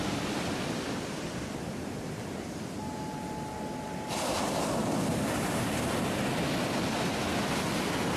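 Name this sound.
ocean surf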